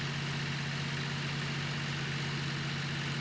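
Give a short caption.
John Deere 5050D tractor's three-cylinder diesel engine running steadily while powering a wheat thresher, with a constant low hum and a broad mechanical whirr over it.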